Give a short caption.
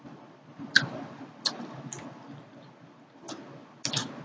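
Eating sounds of a bite of fried skin-on tilapia being chewed: about half a dozen sharp, irregular mouth clicks and smacks.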